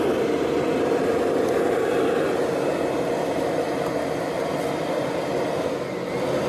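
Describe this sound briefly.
Kirby upright vacuum cleaner's motor and fan running loud and steady with a droning hum.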